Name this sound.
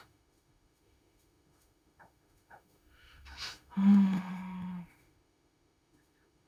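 mouse click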